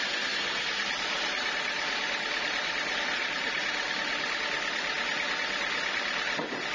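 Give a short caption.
Band sawmill running steadily with a constant machine hum and whine.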